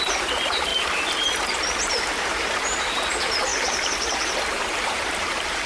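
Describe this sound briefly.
Steady rushing noise like running water from a stream, with faint high chirps now and then.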